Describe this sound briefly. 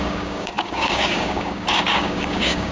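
A USB mini cable being handled and plugged into an Arduino Nano's socket.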